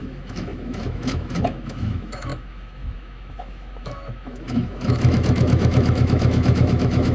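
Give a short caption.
Computerized sewing machine stitching a seam through quilted fabric.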